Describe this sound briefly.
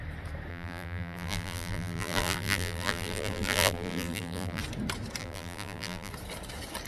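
Aluminium foil crinkling and crackling as a foil packet is unfolded by hand, in irregular sharp crackles that bunch together in several spells.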